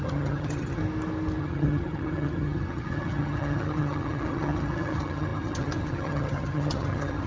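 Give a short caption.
Garden shredder running steadily while branches are fed in, with occasional crackles and clicks as they are chewed.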